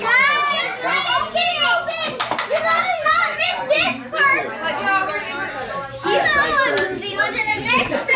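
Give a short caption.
Several young children talking excitedly over one another, their high voices rising and falling in exclamations.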